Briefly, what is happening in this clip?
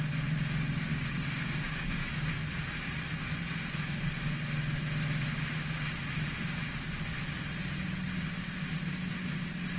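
Car driving along a road, heard from a roof-mounted camera: a steady engine drone under wind and road noise.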